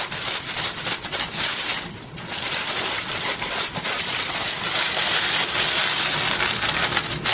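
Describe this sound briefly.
Potato chips being crushed by hand inside their plastic bag, a dense crunching and crackling with the bag crinkling, breaking the chips down into crumbs.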